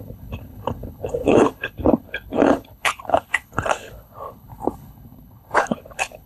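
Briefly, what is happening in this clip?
Close-miked wet chewing and mouth smacking of rice and chicken curry eaten by hand, a dense run of small clicks throughout, along with fingers squishing curry-soaked rice on the plate.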